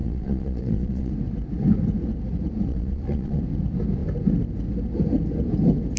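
Airbus A320 cabin noise on descent: a steady low rumble of the jet engines and air rushing over the airframe, heard from a window seat. A brief sharp high click sounds near the end.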